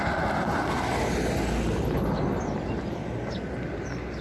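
An SUV driving past on a paved road, its tyre and engine noise swelling to a peak about one to two seconds in, then slowly fading away.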